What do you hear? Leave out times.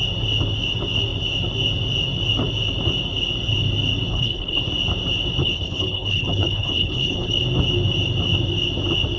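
Crickets chirping in a steady, unbroken high-pitched chorus, with a faint low rumble underneath.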